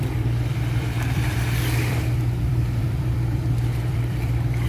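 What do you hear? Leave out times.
Steady low drone of boat engines at work across the water, with small waves washing on the shore a few times.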